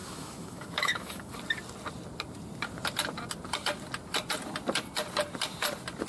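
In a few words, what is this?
floor jack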